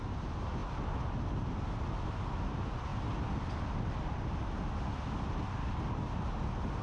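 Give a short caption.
Steady road and wind noise of a car driving along a city road, a constant low rumble of tyres with a wind haze over it.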